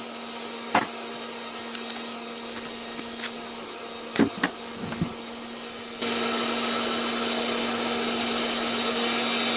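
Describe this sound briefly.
Steady electric hum of a plastic-welding tool running while cracks in an ABS motorcycle side cover are welded.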